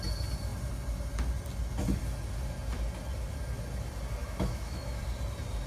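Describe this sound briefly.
Cat purring steadily close to the microphone while being stroked, a low continuous rumble, with a few light clicks.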